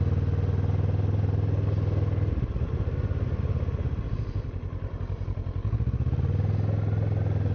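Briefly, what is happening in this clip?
Kawasaki ER-6n's parallel-twin engine running at road speed under wind rush.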